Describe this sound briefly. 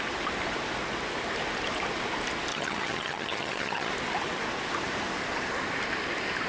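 Steady rush of water from the Tokaizu River at Narusawa Falls, with many small splashes ticking through it.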